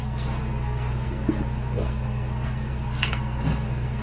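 Steady low hum with a few faint, short metal clicks and taps from a screwdriver worked inside a hydraulic floor jack.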